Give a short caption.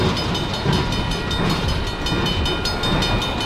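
Freight cars (covered hoppers and tank cars) rolling past close by: a steady rumble of wheels on rail with uneven clickety-clack over the joints.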